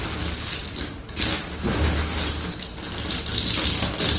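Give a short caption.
Cardboard jigsaw puzzle pieces being stirred and shuffled by hand on a wooden tabletop.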